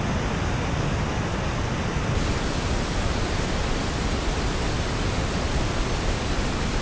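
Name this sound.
pink noise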